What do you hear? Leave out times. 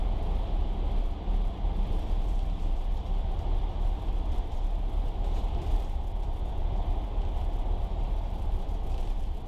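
Volvo B9TL double-decker bus under way: a steady diesel engine drone with road rumble.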